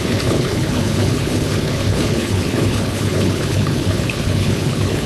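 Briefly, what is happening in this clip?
Coconut milk with curry paste and beaten egg simmering in a frying pan on a gas burner: a steady bubbling hiss.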